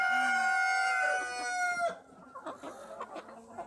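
Rooster crowing: the held end of one long crow that stops about two seconds in, followed by quieter clucking from the flock.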